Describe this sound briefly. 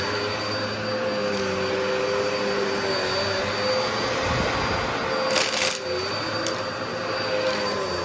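Eureka upright bagless vacuum cleaner running steadily on a rug.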